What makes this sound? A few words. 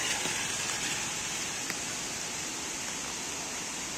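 rain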